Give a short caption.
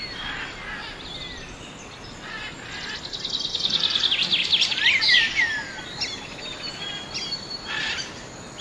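Forest birds calling and chirping over a steady background hiss.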